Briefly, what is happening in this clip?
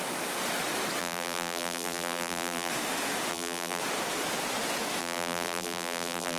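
Steady rush of a fast-flowing spring-fed stream, water tumbling without a break.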